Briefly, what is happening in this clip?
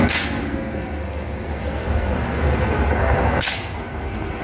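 Three shots from a Röhm RG20 revolver firing .22 Short rounds.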